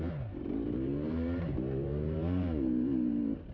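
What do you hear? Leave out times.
GasGas EC 300 TPI two-stroke enduro motorcycle engine being ridden on the throttle, revving up and down over and over as the rider shifts and blips through the terrain.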